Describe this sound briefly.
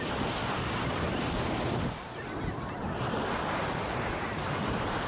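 Ocean surf washing on a beach, with wind buffeting the microphone.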